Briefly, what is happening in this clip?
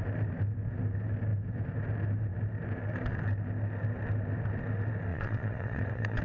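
Steady low rumble and hum of a bicycle ridden along a road, picked up through a bike-mounted camera, with scattered small knocks from bumps in the road surface.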